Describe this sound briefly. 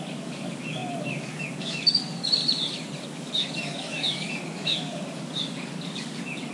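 Many birds calling at once: a steady stream of high chirps and squeaky whistles over lower repeated calls.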